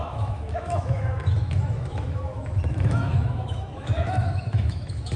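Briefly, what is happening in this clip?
Floorball players shouting calls to each other, echoing in a large sports hall, over frequent low thuds from play on the court floor.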